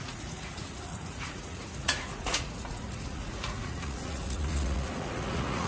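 Egg and bread frying on a flat-top steel griddle, a steady sizzling hiss, with two sharp clicks of the metal spatula against the griddle about two seconds in. A low rumble builds near the end.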